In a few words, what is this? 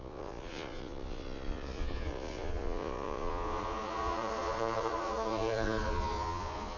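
model airplane engine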